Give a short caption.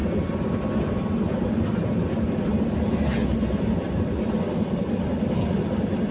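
Steady rumble of a vehicle travelling along a highway, engine and road noise mixed with wind on the microphone, with a few faint ticks.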